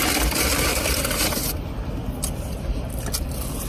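Chewing of a crunchy fried chicken sandwich. Dense crackling crunches fill about the first second and a half, then the chewing goes softer with a few single clicks.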